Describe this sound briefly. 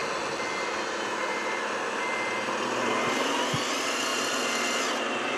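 Radio-controlled scale dump trucks running: a steady whine and hiss of small motors and gearing.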